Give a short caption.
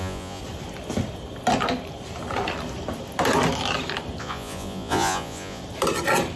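Metal spoon stirring thick chili in a pan, scraping and clinking irregularly against the pan's sides and bottom.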